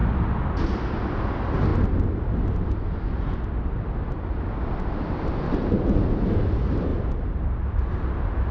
nr Bray. Under M4 motorway bridge
Cars on the M4 motorway passing over the River Thames bridge. (Slight clipping occurs)